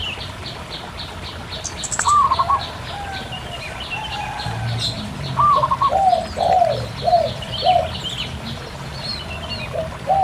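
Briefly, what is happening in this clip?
Zebra doves and spotted doves cooing back and forth in short repeated phrases. Behind them run a fast, high-pitched pulsing trill, occasional short high chirps, and a faint murmur of running water.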